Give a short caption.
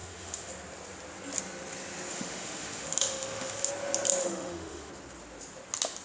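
Clear plastic bag crinkling and crackling as it is handled and opened by hand, a run of sharp, irregular crackles.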